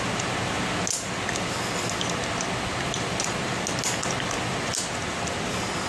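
Small metal hand tool clicking as it turns and tightens a screw on a trike half shaft's CV shell: one sharp click about a second in, then an uneven scatter of lighter clicks and ticks with another sharp one near the end.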